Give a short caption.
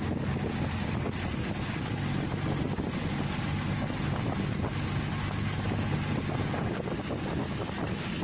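Auto-rickshaw (three-wheeler) engine running steadily as it drives along a rough dirt track, heard from aboard with wind noise on the microphone.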